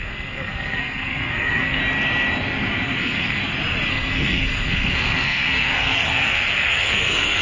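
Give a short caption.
A twin-engine Airbus A320-family jet airliner on landing approach passes low overhead.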